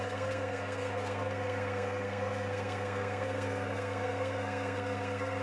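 Electric water pump with a pressure vessel running, a steady motor hum with a strong low tone, as it pressurizes the cooling-water circuit for the diffusion pump's baffle; a rotary-vane rough vacuum pump runs along with it.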